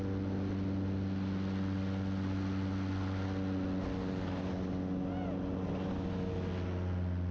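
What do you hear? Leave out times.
Paramotor's two-stroke engine and propeller droning steadily in flight.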